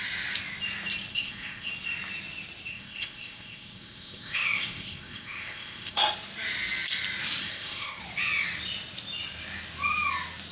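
Eating by hand from a steel plate, with two sharp clicks about a second apart a little past halfway. Birds call in the background, including a few short arched call notes near the end.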